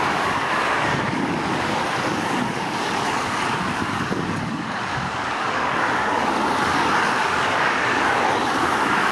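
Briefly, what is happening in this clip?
Boeing 737-800's twin CFM56-7B turbofan engines at takeoff power: a steady rushing jet noise as the airliner rolls through spray on a wet runway, lifts off and climbs away.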